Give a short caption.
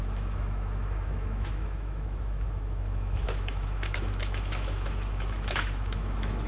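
Kobelco excavator's diesel engine running steadily, with a few sharp cracks and knocks as its bucket and thumb grab and break branches and brush.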